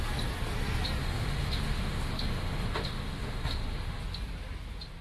Zhongshan Rd., Houlong Township 苗栗縣 - At the intersection
In front of the convenience store, At the intersection, Traffic sound, Market sound
Houlong Township, Miaoli County, Taiwan, 24 March 2017, ~10:00